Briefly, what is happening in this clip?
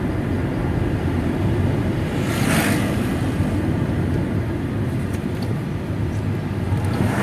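Steady low engine and road rumble from inside a moving Mercedes-Benz car.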